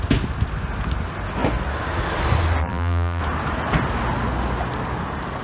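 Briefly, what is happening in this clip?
Large fire in a golf cart shed burning, with sharp pops and crackles over a low rumble.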